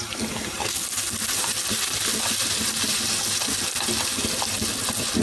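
Ground spices and ginger-garlic paste dropping into hot oil and fried onions in a pot, sizzling; the sizzle jumps up about half a second in and holds steady, with a few light clicks.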